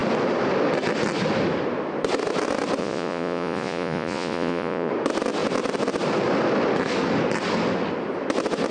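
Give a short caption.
A professional aerial fireworks display.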